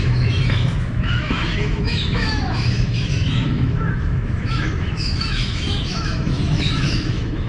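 A busy chatter of short chirping and squawking calls, over a steady low hum.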